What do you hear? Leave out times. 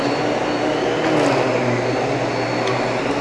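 Miele UniQ S8 canister vacuum cleaner running steadily with its powerbrush head as it sucks up scattered debris from a rug, with a few brief ticks.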